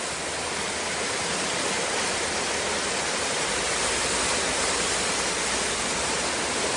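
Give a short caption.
Atlantic Ocean waves.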